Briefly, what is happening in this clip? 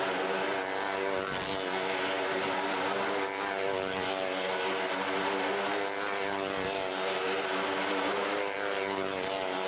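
Motorcycle engine running at steady, sustained revs as it rides round the vertical wooden wall of a well of death, its pitch wavering slightly.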